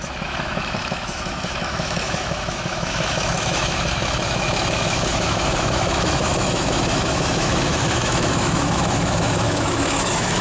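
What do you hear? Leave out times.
A pair of Class 37 diesel locomotives with English Electric V12 engines working hard ('thrash') as they pass at speed.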